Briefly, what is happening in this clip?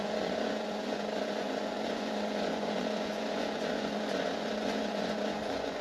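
Concrete poker vibrator running steadily with a constant hum while compacting freshly poured concrete in a column form.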